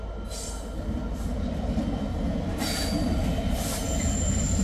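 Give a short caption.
Container freight train hauled by a Class 66 diesel locomotive running through on plain track.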